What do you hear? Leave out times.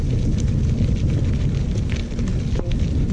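Wind noise buffeting the microphone of a camera moving along a gravel trail, a loud steady rumble, with scattered crackles and pops from the loose gravel of the path.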